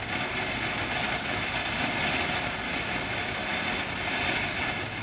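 Ground fountain firework spraying a column of sparks with a steady hiss.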